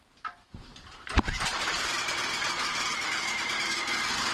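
Mil Germany ML8500W air-cooled portable generator starting up: after a short quiet, the engine catches with a sharp burst about one and a half seconds in, then runs steadily.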